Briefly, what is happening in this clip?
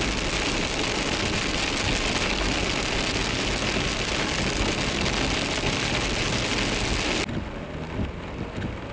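Steady hiss of heavy rain and of tyres spraying through standing water on flooded streets.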